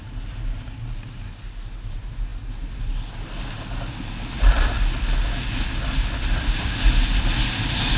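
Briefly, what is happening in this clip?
Snowboard sliding and scraping over packed snow, with wind buffeting the head-mounted camera's microphone.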